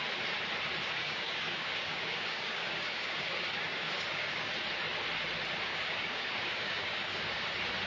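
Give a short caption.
Heavy rain falling steadily and splashing onto wet, puddled ground.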